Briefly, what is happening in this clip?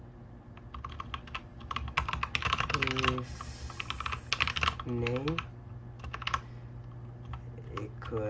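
Typing on a computer keyboard: key clicks in irregular runs and pauses, over a steady low hum.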